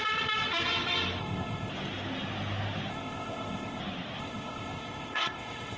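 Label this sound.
vehicle horn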